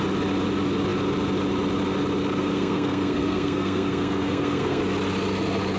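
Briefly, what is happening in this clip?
Steady drone of a jump plane's propeller engines heard inside the cabin.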